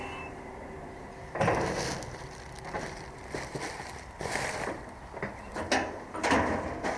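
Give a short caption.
Drop-in drum of an underground refuse container being swung open by its handle, a full rubbish bag pushed in and the drum turned shut: a series of clunks and scrapes from the metal drum and the bag.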